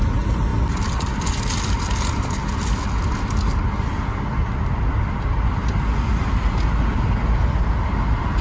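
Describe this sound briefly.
Plastic bag and cellophane wrapper crinkling as a lollipop is unwrapped, over a steady low rumble of a car's interior.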